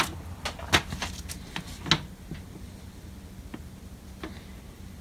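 Packing paper rustling and light clicks and knocks of parts being handled in a cardboard shipping box, a few sharper ones in the first two seconds, then only faint, scattered ticks.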